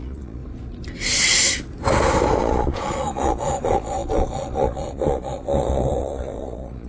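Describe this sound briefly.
A person breathing and sniffing hard while eating very spicy food.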